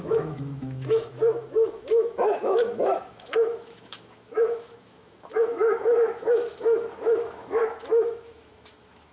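Dogs barking repeatedly, two to three barks a second, in two runs with a short pause in the middle; the barking stops near the end.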